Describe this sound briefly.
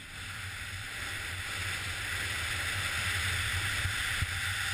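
Wind rushing and buffeting over a helmet-mounted GoPro's microphone, with skis hissing on packed snow, during a fast super-g run.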